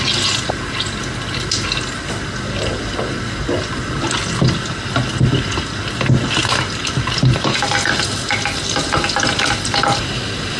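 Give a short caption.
Puff puff dough balls deep-frying in hot oil, a steady faint sizzle.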